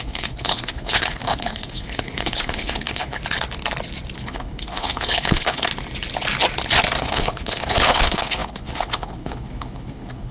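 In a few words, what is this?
foil wrapper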